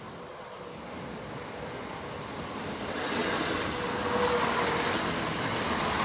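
Class 170 Turbostar diesel multiple unit 170502 passing close by: its underfloor diesel engines and wheels on the rails grow louder from about two seconds in and stay loud as the coaches go past. A brief steady note sounds about four seconds in.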